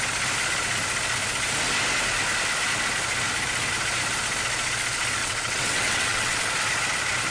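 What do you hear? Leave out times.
Freshly rebuilt 10-litre Hall-Scott aero engine running steadily on its first run, with its open valve gear exposed.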